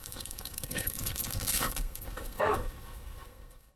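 A dog snuffling and panting, then one short bark about two and a half seconds in, which is the loudest sound; it fades out just before the end.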